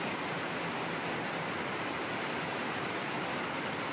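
Steady rushing noise of heavy rain and a swollen, flooding river.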